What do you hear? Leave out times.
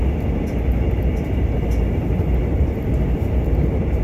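Mugunghwa-ho passenger train running along the track: a steady low rumble of wheels and carriage, with a few faint clicks along the way.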